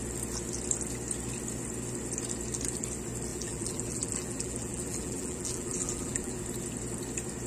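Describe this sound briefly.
Evaporated milk pouring in a thin, steady stream into a pot of chicken stew, a continuous trickling splash, with scattered small ticks and pops.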